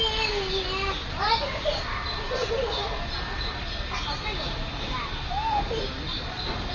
新瓦屋客家文化保存區, Zhubei City - Taiwan traditional building preservation area
Taiwan traditional building preservation area, Traffic sound, sound of the birds, Child